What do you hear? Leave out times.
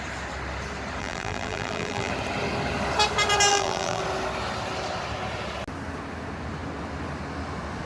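Diesel engine of a heavy truck loaded with bricks pulling away and accelerating.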